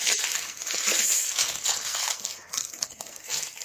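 Plastic packaging crinkling as it is handled: the thin plastic bags of round diamond-painting drills and their wrapping. The crackling is denser at first and eases off for a moment about two and a half seconds in.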